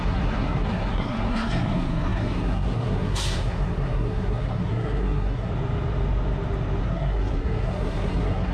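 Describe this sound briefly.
Semi-truck's diesel engine running at low speed as the rig manoeuvres, heard from inside the cab.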